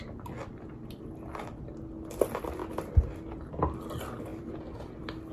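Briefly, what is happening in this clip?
Chewing and biting into raw jalapeño peppers stuffed with cream cheese and Blue Heat Takis rolled tortilla chips, with many short crisp crunches scattered throughout.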